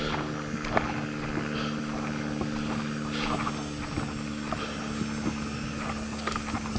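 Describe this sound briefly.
A steady engine drone holding several low tones, with irregular footsteps on the trail.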